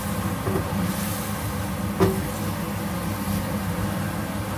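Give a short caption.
Chili sambal paste frying in oil in a wok pan, a steady sizzle over a constant hum.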